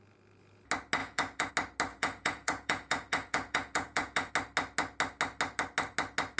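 A steel punch tapping rapidly into an aluminium plate to give a textured finish: about two dozen sharp metallic taps, evenly spaced at about four to five a second, each with a brief ring. They start about half a second in and stop just before the end.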